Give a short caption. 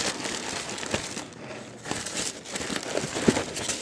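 Stiff oil-impregnated wrapping paper crinkling and rustling in irregular bursts as a new shotgun lying on it is handled.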